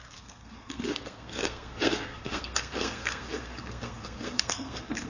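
Close-up crunching and chewing of crisp snack chips: a string of short, sharp, irregular crunches.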